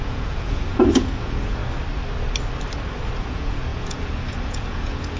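Small parts of a fuel pressure regulator being handled on a bench: a few light clicks and one sharp clack about half a second in, over a steady low hum.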